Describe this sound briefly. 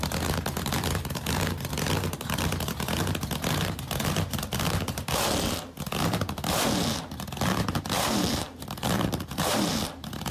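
8-71 supercharged, fuel-injected 430 Buick V8 running on nitromethane, cackling at a fast idle with a loud, crackling exhaust.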